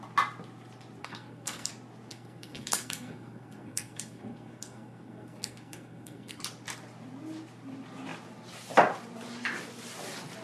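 Small clicks and clinks of a syringe, vials and instruments being handled on a steel instrument tray while a sclerotherapy injection is made ready, irregular and scattered, with one louder knock about nine seconds in.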